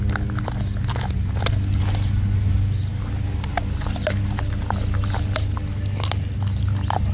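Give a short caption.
Dog chewing a raw meal of lamb shank and ground beef, with many sharp clicks and cracks.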